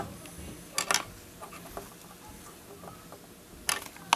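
A handful of light clicks and taps from small plastic Lego minifigures being handled and set down on a wooden tabletop. The clicks come in a pair about a second in and a cluster near the end.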